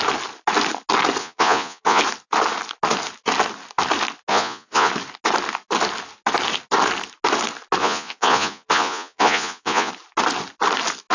Footsteps Gravel+Dirt 5
Leather, Studio, Styrofoam, Grass, Strolling, Dirt, Tape, NTG4, Walking, Footstep, Walk, Rubber, Path, effect, Ground, Run, Pathway, Shoes, Paper, Foley, Footsteps, Boots, sound, Running, Rode, Microphone, Stroll